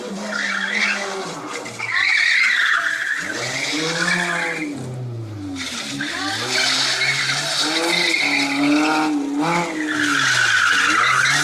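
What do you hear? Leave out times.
Seat Ibiza hatchback's engine revving up and down again and again as it is thrown through tight turns, with the tyres squealing in several stretches.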